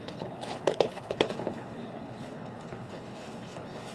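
Hands handling a plastic nursery pot and potting soil: a short run of small clicks, taps and crinkles about a second in, then quiet room tone.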